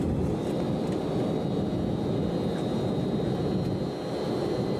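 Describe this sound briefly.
Embraer 170 regional jet's CF34 turbofan engines heard inside the cabin as the plane rolls along the runway, speeding up for takeoff: a steady loud rush with a thin high whine.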